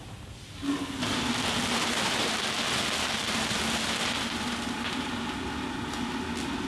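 Liquid nitrogen poured into a room-temperature glass electric kettle, hissing as it boils off violently on contact with the warm kettle. The hiss starts about a second in, is loudest a couple of seconds later, then settles to a steadier level with a few small clicks.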